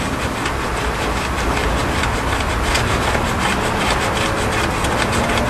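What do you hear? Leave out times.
Light, irregular ticking and rubbing of hand tools working on metal car parts.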